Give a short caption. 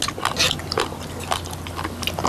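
Close-up eating sounds of people chewing braised sea squirt with noodles: slurping, chewing, and chopsticks clicking against the dishes, in many short clicks with a couple of longer slurps.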